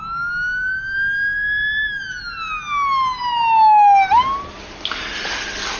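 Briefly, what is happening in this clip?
A resting dog gives a few short snorting breaths.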